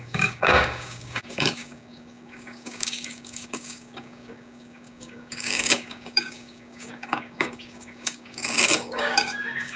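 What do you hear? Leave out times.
Crisp sheets of toasted nori crackling and tearing as they are folded by hand, with a chef's knife cutting through them and knocking on a bamboo cutting board.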